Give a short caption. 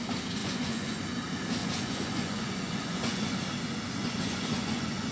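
Loaded intermodal freight wagons carrying containers and swap bodies rolling past in a steady rumble, with wheels clicking rapidly over the rails. A thin, steady wheel squeal sits above the rumble.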